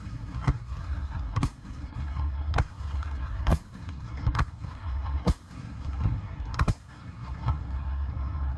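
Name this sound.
fireworks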